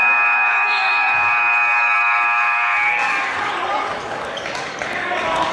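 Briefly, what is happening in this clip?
Basketball bouncing on a hardwood gym floor during play.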